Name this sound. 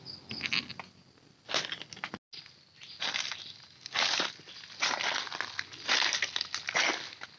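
footsteps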